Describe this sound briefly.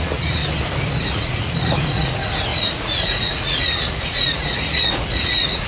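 Many quail peeping continuously in short, high chirps, a dense overlapping chorus from the caged flock.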